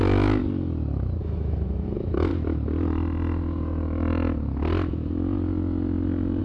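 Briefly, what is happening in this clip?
Honda XRE 300's single-cylinder engine running under way, revving up and down with the throttle.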